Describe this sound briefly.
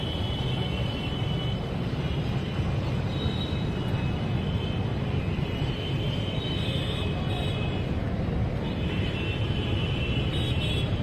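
Steady low rumble of distant traffic.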